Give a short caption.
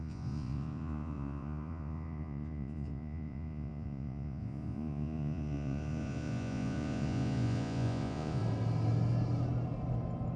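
Car engine and road noise heard from inside the cabin as the car pulls away from a stop and accelerates to cruising speed.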